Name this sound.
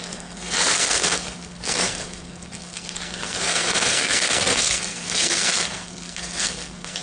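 plastic wrapping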